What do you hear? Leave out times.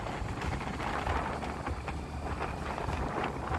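Wind buffeting the microphone of a camera riding along a road in a moving vehicle, a gusty rush over a low rumble that rises and falls.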